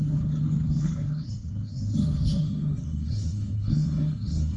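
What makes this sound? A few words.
motor hum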